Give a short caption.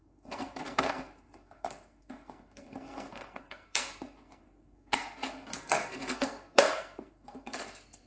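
Kitchen scissors cutting through a thin plastic PET water bottle, the plastic crackling and crinkling in a long run of short, irregular snips.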